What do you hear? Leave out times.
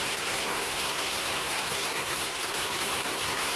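Steady rain falling: an even, dense hiss of many drops.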